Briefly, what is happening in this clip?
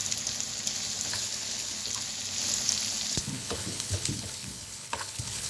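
Chopped onions sizzling in hot oil in a frying pan as they are sautéed, stirred with a spatula that scrapes the pan now and then.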